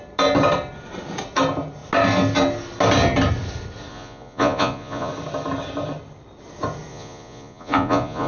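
Fire shovel being fitted into a welded steel sharpening vise: a string of irregular metal clanks and knocks as the shovel and its handle bang against the steel cradle, several with a brief metallic ring.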